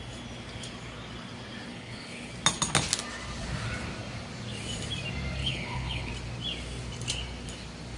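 A quick cluster of about four light metallic clicks about two and a half seconds in, from circlip pliers and steel motorcycle transmission parts being handled and set down on the bench. Otherwise only faint handling noise.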